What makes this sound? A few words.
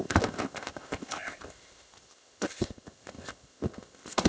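drill bit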